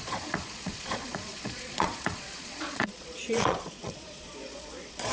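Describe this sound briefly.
Chef's knife chopping vegetables on a bamboo cutting board.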